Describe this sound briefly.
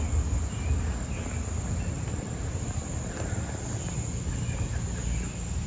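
Outdoor ambience: a steady high-pitched drone of insects over a low, uneven rumble.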